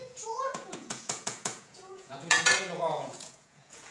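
Metal utensils clinking against metal cooking pots: a quick run of about half a dozen light knocks, then a louder clatter about two and a half seconds in.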